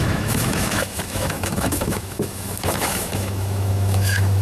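Scattered sharp clicks and knocks of a folding plastic boat's panels being handled and unfolded into a hull. A steady low hum sets in a little past three seconds.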